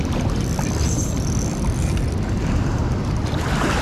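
Steady rumble of wind on the microphone over running river water, with a splash near the end as the hooked fish thrashes at the surface by the bank.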